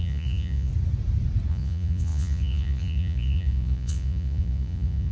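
A bird calling: two short runs of rapid, repeated chirps, one at the start and one about two seconds in, over a steady low background rumble. A single sharp click comes a little before the end.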